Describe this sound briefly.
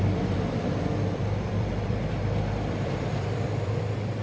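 Northern diesel multiple unit passing through the station without stopping.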